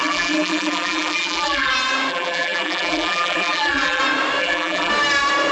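Electric power tool working wood, its motor whining steadily with the pitch sagging under load and recovering, twice dipping noticeably.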